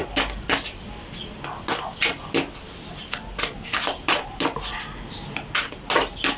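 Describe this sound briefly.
A deck of tarot cards being shuffled by hand, the cards slapping and flicking against each other in a faint, irregular run of short clicks.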